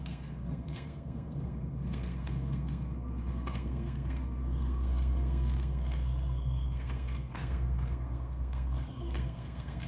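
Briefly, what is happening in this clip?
Printed paper being folded and pressed by hand: irregular light crinkles and clicks of paper, over a steady low hum.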